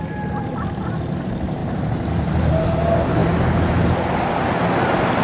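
Road vehicle noise from the street, a broad hiss that grows steadily louder through the second half. A single sharp click comes just after the start.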